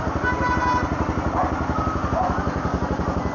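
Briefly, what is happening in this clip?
Honda CB300's single-cylinder engine idling with a steady pulsing beat.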